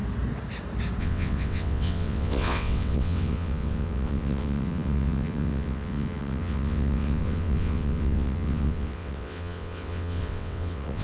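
A steady low rumble of background noise, falling away about three-quarters of the way through, with scattered clicks and a brief scrape about two and a half seconds in, from the canvas and spray cans being handled.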